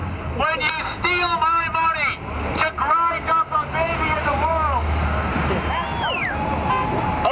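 Road traffic passing close by, car engines and tyres rumbling, under a man's voice shouting through a megaphone. A car horn sounds briefly near the end.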